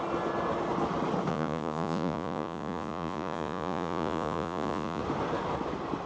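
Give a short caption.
WAP-4 electric locomotive running through at speed, its rumble growing as it approaches, sounding its horn.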